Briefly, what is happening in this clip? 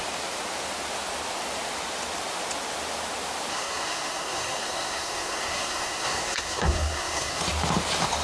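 Hands working a small-engine recoil starter housing and its pull rope on a plastic truck-bed liner: a faint steady background hiss for most of the time.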